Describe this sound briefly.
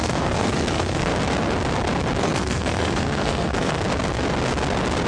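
Steady low rumble of wind buffeting the nest camera's outdoor microphone, with no calls or other distinct sounds standing out.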